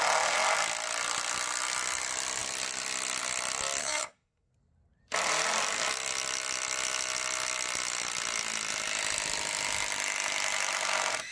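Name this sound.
impact driver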